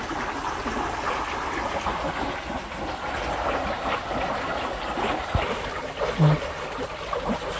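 Steady rushing and trickling of a shallow stream flowing over stones, with a brief low sound about two-thirds of the way through.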